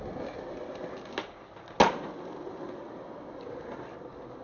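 Skateboard wheels rolling on asphalt, with a sharp wooden clack of the board about two seconds in and a lighter click just before it.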